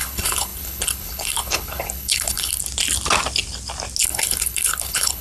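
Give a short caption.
Close-miked eating: biting into and chewing a piece of puri dipped in curry.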